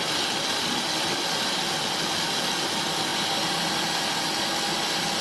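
Countertop blender motor running steadily at full speed, puréeing tomatoes and a hot red pepper into a sauce. It cuts off abruptly near the end.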